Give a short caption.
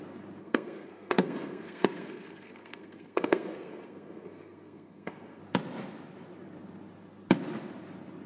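Aerial fireworks display: an irregular run of sharp bangs from bursting shells, sometimes two or three close together, each trailing off in a fading rumble.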